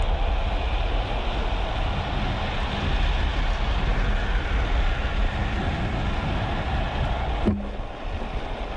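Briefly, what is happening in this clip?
Wind rushing over the microphone with the steady rumble of a speed trike's wheels rolling fast on asphalt, at around 40 to 60 km/h. Its hard plastic-sleeved rear wheels slide on the road through the drift.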